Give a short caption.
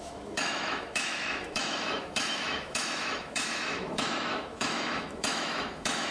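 Hand hammer forging a hot bar of O1 tool steel on an anvil: sharp ringing blows of the hammer on the steel.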